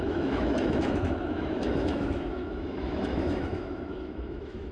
Sound effects > Vehicles
Tram00042791TramPassing
city, field-recording, tram, tramway, transportation, vehicle, winter